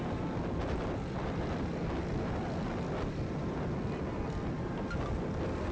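Steady rumble of road traffic and engines heard from a moving car, with wind buffeting the microphone.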